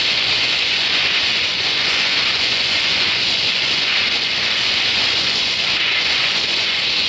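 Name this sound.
welding torch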